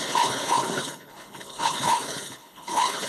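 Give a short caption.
Domestic sewing machine stitching in three short runs, with a few sharp, high clicks or squeaks in each run.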